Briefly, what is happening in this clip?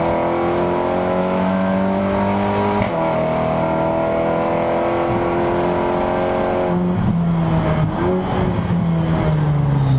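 A Seat Leon Supercopa race car's turbocharged four-cylinder engine, heard from inside the cabin. It climbs hard through several quick upshifts, holds high.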